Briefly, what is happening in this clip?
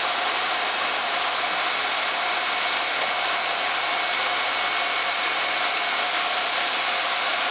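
Miele canister vacuum cleaner running steadily: a loud, even rush of air with a thin high whine over it.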